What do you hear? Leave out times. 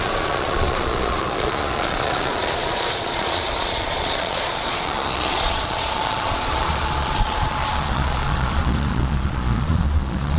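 Airbus A330-300 airliner's twin Rolls-Royce Trent 700 turbofan engines on final approach, a loud, steady jet noise with a whine that slowly falls in pitch as the aircraft passes.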